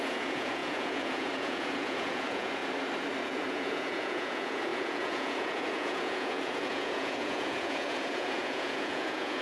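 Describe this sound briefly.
Long freight train of open coal wagons behind a Škoda 182 electric locomotive rolling past.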